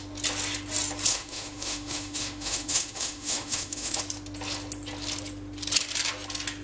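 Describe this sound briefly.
A pastry brush rubbing oil over parchment paper on a metal baking tray: repeated short, scratchy strokes in uneven runs, with the paper rustling under the brush.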